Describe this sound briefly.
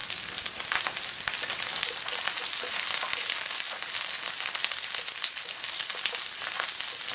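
Chopped onion and green capsicum pieces sizzling and crackling in hot oil in a pan, stirred with a wooden spatula that knocks and scrapes against the pan.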